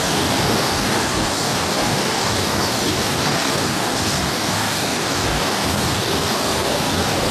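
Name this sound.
stream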